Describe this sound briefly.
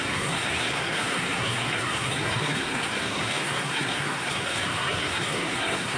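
Heavy rain falling steadily, with water streaming off a roof edge.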